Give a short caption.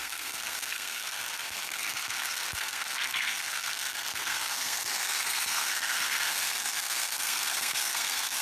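Sardines and sliced hearts of palm sizzling in oil in an enameled cast-iron pot: a steady frying hiss.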